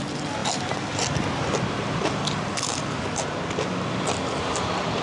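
Eating sounds: irregular sharp crunches and clicks as crispy food is bitten and chewed, over a steady hum of road traffic.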